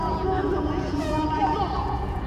Opposition election party, Rode NT4+Zoom H4n
台北市 (Taipei City), 中華民國, 8 January, ~21:00